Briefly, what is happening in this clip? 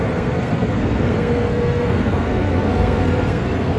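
R160 subway car with Siemens propulsion running at speed, heard from inside the car: a steady rumble of wheels on rail and running gear.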